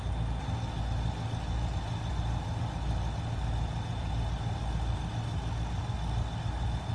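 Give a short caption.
Heavy diesel engines of an excavator and a sand-dredging barge running steadily, with a faint high-pitched whine over the low drone.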